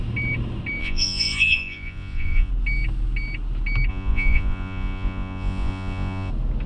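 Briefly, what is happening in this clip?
Vehicle cabin sounds: clicks, knocks and key jangling.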